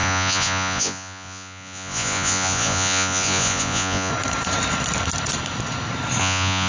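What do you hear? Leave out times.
Wood fire crackling and popping in a BioLite CampStove, over the steady whir of the stove's built-in fan.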